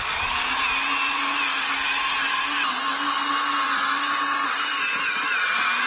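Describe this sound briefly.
Electric motors of a Huina 1593 RC excavator whining steadily, the pitch wavering as it works.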